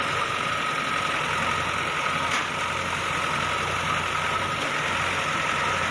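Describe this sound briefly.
Diesel engine of a JCB 3DX backhoe loader running steadily at idle, with a thin steady whine above the engine note.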